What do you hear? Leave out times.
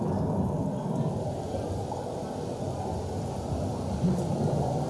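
Soundtrack of an underwater scuba-diving video played through a room's loudspeakers.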